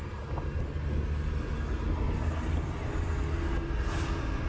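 Suzuki Multicab's 660cc engine and road noise heard from inside the cabin while driving at a steady pace: a steady low rumble with a faint engine hum, and a brief hiss about four seconds in.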